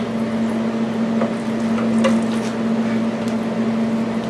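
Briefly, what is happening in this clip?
Soft squishing and scraping of a silicone spatula working a thick, creamy spinach and spaghetti squash filling in a skillet and scooping it into a squash shell.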